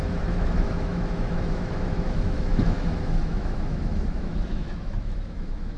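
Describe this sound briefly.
Steady low rumble of road and engine noise inside a moving vehicle's cab, as picked up by a dashcam.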